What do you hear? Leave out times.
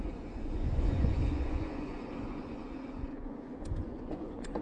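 Mountain bike riding at speed: a steady rolling drone of the tyres.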